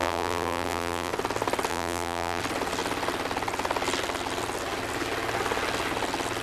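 Hummingbird wingbeats slowed to a tenth of their speed: a steady, rapid rhythmic fluttering pulse, much like a helicopter's rotor chop.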